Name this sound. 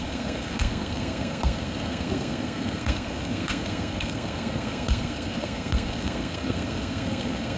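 chopping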